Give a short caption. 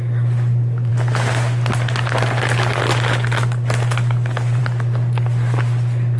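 A plastic candy bag crinkling as it is handled, with crunching as candy-coated gummies are bitten and chewed.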